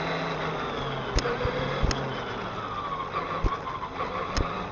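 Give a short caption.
Electric motor and gear whine of a Traxxas Telluride 4x4 RC truck driving on asphalt, the pitch rising and falling over and over with the throttle. Tyre noise runs under it, with many sharp clicks and rattles from bumps, all picked up by a camera mounted on the truck.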